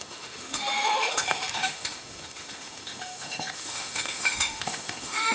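A herd of goats bleating as it moves through dry brush, two calls standing out about half a second in and again near the end. Many short clicks and crackles of hooves and twigs run under them.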